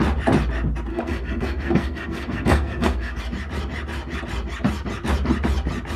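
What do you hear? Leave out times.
Hand file rasping back and forth across the wooden handle scales of a Kephart knife clamped in a vise, in runs of quick strokes broken by short pauses.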